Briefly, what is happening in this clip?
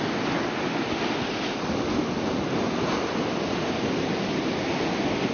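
Ocean waves, an even, steady rushing of surf.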